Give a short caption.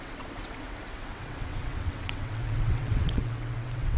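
Wind buffeting the camera microphone, a low rumble that swells and falls in gusts.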